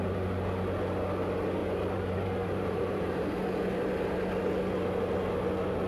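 Aircraft engine and propeller drone heard inside a jump plane's cabin: a loud, steady low hum with a constant note and its overtone, unchanging throughout.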